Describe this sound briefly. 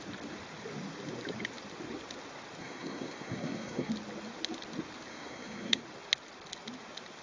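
Underwater ambience on a coral reef.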